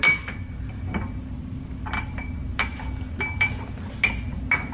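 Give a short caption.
Sharp metallic clinks with a short ring, about ten in all and irregularly spaced.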